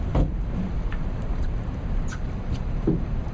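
Steady rumble of wind on the microphone and river current moving past the boat, with two short knocks, one under half a second in and one near the end.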